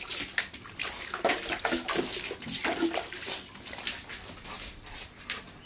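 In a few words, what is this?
dog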